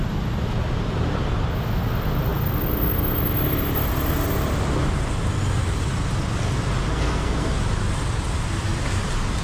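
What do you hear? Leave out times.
Street traffic heard from a moving motorbike: a steady, deep rumble of engines and road noise.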